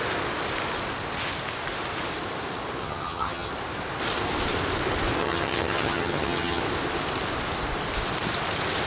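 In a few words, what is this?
wind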